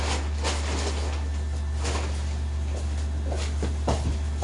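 A steady low hum with scattered soft rustles and light taps.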